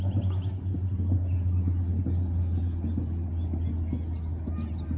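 River ambience: a steady low rumble, with faint bird chirps and small irregular clicks over it, including a short trill just after the start.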